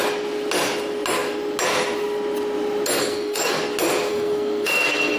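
Steel hammer blows, about nine at an uneven pace, knocking a stripped nut that has been partly cut through with a plasma cutter off a truck's front wheel hub. The last blow, near the end, rings a little longer. A steady hum runs underneath.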